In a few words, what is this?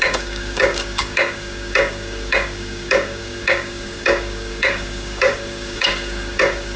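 clock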